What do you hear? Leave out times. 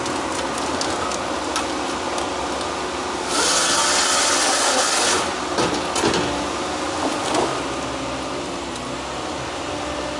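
Tigercat 234B knuckleboom loader working, its engine and hydraulics running with a pitch that rises and falls as the boom swings, while pine logs knock and clatter together in the grapple and on the deck.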